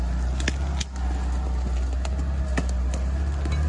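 UAZ off-roader's engine running steadily at low revs as it crawls through forest undergrowth, with scattered sharp clicks.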